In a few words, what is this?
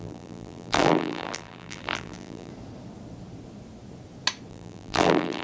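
rifle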